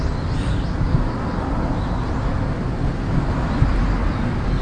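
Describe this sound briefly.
Outdoor ambience: short, faint bird chirps scattered throughout over a steady low rumble.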